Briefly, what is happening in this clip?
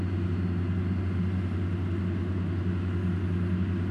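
Dewulf RA 3060 self-propelled potato harvester working, its diesel engine running at a steady loud drone with a strong low hum.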